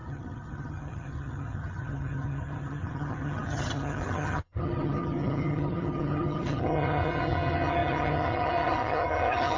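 Wind and road noise inside a moving car, growing louder and then cut off abruptly. A train horn then sounds one long chord of several steady tones for about three and a half seconds, heard from the cab through a cracked windshield: a warning for a truck at a level crossing.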